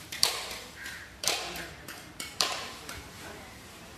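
Three sharp chops of a butcher's cleaver into beef and bone, about a second apart.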